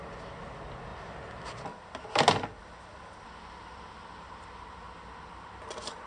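Handling noise from hands working with objects: one brief loud knock or rustle about two and a half seconds in, a couple of faint clicks near the end, over a steady background hiss.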